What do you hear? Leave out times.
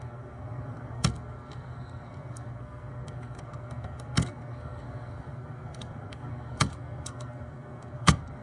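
A utility knife snapping through wooden toothpick pegs as they are trimmed flush against a plywood model part.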